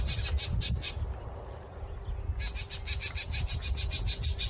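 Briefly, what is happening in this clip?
Insects trilling.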